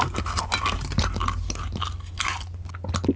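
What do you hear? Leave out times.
Close-miked chewing of crunchy food.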